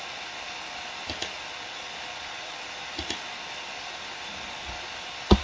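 Computer mouse clicking over faint room tone: three quick double clicks, about a second in, about three seconds in, and a louder pair near the end.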